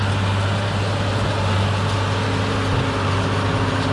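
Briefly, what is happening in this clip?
Six-cylinder 120 hp tractor engine running steadily under load while pulling a New Holland BB960 large square baler, with the baler's machinery working; a loud, even drone with a low hum.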